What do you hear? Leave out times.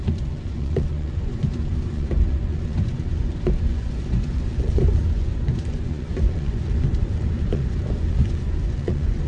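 Heavy rain drumming on a moving car, a dense patter of drops over a steady low rumble, with a couple of louder surges.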